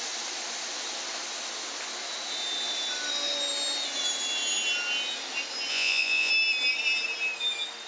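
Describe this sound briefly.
Amtrak Superliner bi-level passenger car alongside the track: a steady hiss while it stands.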